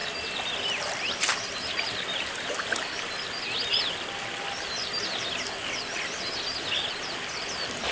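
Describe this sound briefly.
Shallow stream water sloshing and trickling around a person wading through it, with a few sharp splashes.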